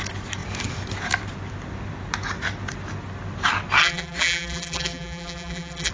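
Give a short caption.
A Kydex knife sheath and its snap-fastened belt loop being handled: scattered small clicks, scrapes and rubbing of stiff plastic.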